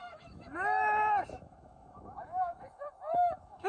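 Men shouting several drawn-out, arching calls, the longest about a second in and more near the end, as cheers after an RC car's run up a sand dune.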